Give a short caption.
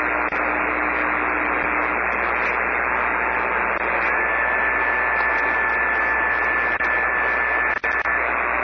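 CB radio receiver on channel 38 lower sideband: steady static hiss limited to the voice band, with a few faint steady whistles.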